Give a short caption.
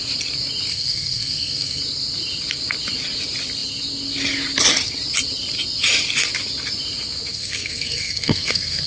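Insects trilling steadily at one high pitch, with scattered crackles and rustles of dry leaf litter being handled.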